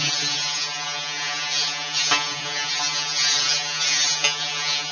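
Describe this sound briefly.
Short, irregular hisses of a spray-paint can tagging a wall, over a steady electrical hum.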